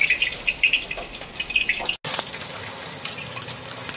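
Soup simmering in a wok on a gas burner, a steady bubbling hiss full of small pops, with a few light clinks of spoons. The sound drops out for an instant about two seconds in.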